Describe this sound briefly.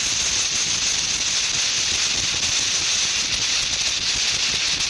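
Steady, loud rushing hiss of wind and road noise at a motorcycle-mounted camera while riding at speed; no engine note stands out.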